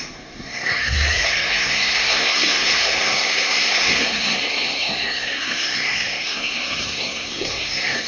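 Quick 861DW hot air rework station blowing a steady hiss of hot air, reflowing solder balls through a stencil onto a BGA chip. The hiss drops away briefly just after the start and comes back about a second in, with a soft low thump at that moment.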